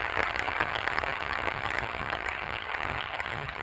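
Audience applauding: steady clapping with many separate claps heard.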